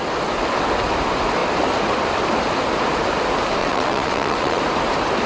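Steady rushing of fast-flowing river water over a shallow riffle.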